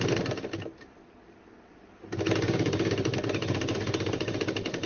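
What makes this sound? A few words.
sewing machine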